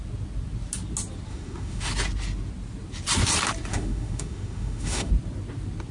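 Near-quiet kitchen with a few faint taps and a brief soft rustle about three seconds in, small handling noises from working macaron batter.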